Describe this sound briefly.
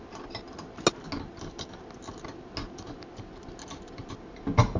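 Steel parts and a wrench clicking and clinking as the surface grinder's vertical-feed housing is fitted and its feed-screw nut tightened by hand.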